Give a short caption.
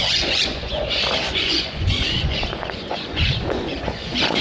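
Outdoor ambience at pens of nutrias (coypus).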